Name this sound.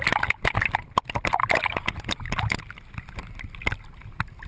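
water splashing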